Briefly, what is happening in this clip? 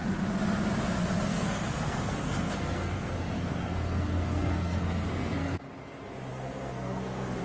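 Diesel engines of tour buses pulling round a tight bend at close range: a steady low drone.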